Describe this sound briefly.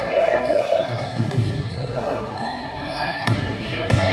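Basketball bouncing on a hardwood gym floor during live play, with players' and spectators' voices and shouts echoing in a large gymnasium.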